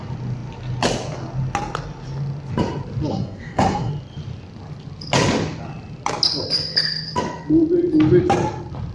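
Badminton racket strings striking a shuttlecock during a rally, in sharp, irregular hits about one a second, each ringing briefly in the hall.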